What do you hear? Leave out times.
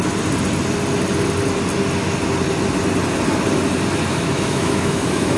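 Airbus A330-900neo's Rolls-Royce Trent 7000 turbofans at taxi power as the airliner rolls past: a steady jet rumble with a held mid-pitched whine.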